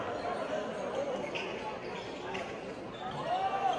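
A handball bouncing on a wooden sports-hall floor, a few sharp knocks over the steady echoing murmur of the hall, with players' voices.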